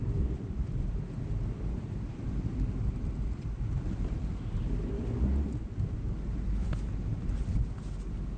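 A car driving on a wet road, heard from inside the cabin: a steady low rumble of engine and tyres, with a few brief higher hisses near the end.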